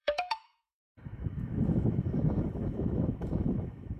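A few short rising blips just after the start, then, after a brief silence, uneven wind buffeting the microphone outdoors.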